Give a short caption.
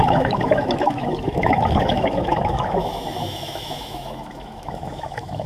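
Scuba diver breathing through a regulator underwater: a short hiss on each inhale.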